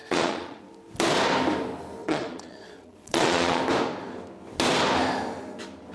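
Mallet blows on the handle of a large steel wrench seated on a seized bottle-jack nut: about five sharp strikes roughly a second apart, each followed by a brief ring. The hammering is an attempt to shock the stuck nut loose, and it does not move.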